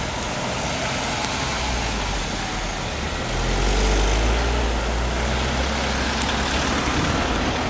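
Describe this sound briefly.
City bus and cars driving through deep snow: steady engine rumble and tyres on snow.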